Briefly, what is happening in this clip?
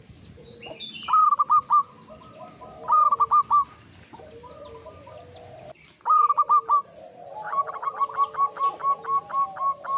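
Male zebra dove (perkutut) singing.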